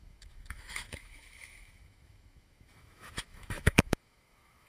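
A few sharp knocks and clicks, with a loud burst of them near the end that cuts off suddenly, leaving a faint steady background.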